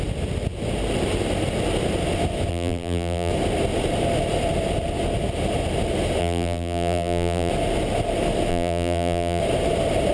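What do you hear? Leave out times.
Light single-engine propeller airplane's engine and propeller running steadily, heard inside the cockpit with rushing air noise, through final approach and touchdown.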